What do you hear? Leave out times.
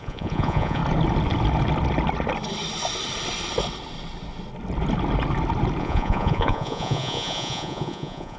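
Scuba diver breathing through a regulator underwater.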